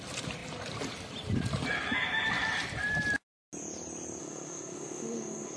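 A rooster crows once, about one and a half seconds in, just after a dull thump. After a brief break in the sound, a steady high thin buzz with a low hum beneath it carries on.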